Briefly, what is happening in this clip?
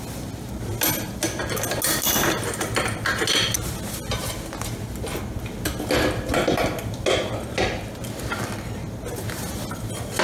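Irregular metal clinks, clatters and short scrapes: hand work taking a gear puller and a thin aluminium end housing off a portable generator's stator.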